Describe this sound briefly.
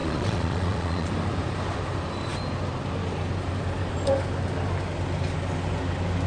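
Steady roadside traffic noise with a low hum underneath, and a few faint clicks.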